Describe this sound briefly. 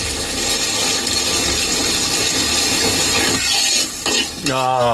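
Chili paste masala frying in a large wok, sizzling steadily as it is stirred with a ladle.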